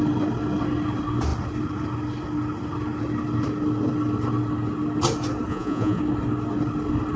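Large industrial washing machine running: a steady motor hum with a low drum rumble, and a couple of short clicks.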